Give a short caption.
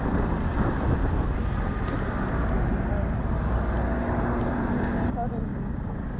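Loud, steady rumbling wind and street noise on an action camera's microphone.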